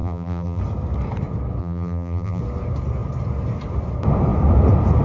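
Steady low rumble of an underground railway platform, then a train's rumble rises sharply about four seconds in and stays loud.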